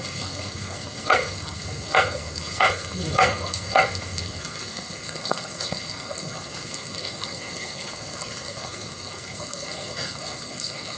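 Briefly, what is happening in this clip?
Sharp knocks over a faint steady hiss.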